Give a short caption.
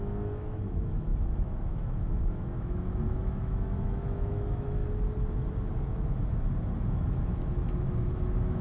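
A turbocharged 2.0-litre four-cylinder petrol car accelerating hard from a standstill, heard from inside the cabin.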